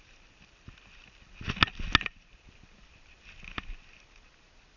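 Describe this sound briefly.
Rubbing and knocking of a camera strapped to a Border Collie's harness as the dog moves.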